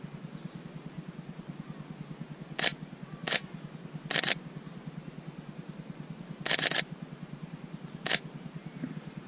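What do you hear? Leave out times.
Sony a7 III mirrorless camera's mechanical shutter firing: single frames and short continuous-shooting bursts, six sharp clicks or click clusters.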